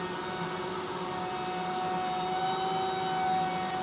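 Table-mounted router running at speed with a rabbeting bit, cutting a rabbet (an inset step) into a wooden panel that is fed over the bit by hand. It makes a steady, high-pitched motor whine.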